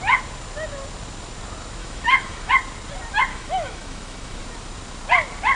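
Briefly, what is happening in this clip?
A young dog giving short, high-pitched yips, about ten in all, in three quick bursts of three or four.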